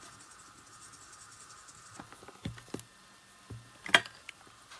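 A cotton swab rubbing over the solder pads of a Sony WM-E23RL wired remote's small circuit board, cleaning it: a faint scratching. Then come a few light taps and clicks, the sharpest about four seconds in.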